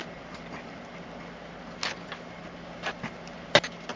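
Scattered small clicks and taps of parts and a screwdriver being handled on an opened MacBook Pro's aluminium case, the sharpest click a little before the end, over a steady low hum.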